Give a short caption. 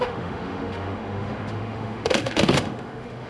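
An engine idling steadily with a low hum.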